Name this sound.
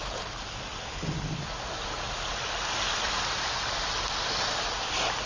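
sea waves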